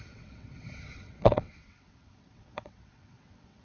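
Handling clicks and knocks: one sharp knock about one and a half seconds in, then two faint clicks just under three seconds in.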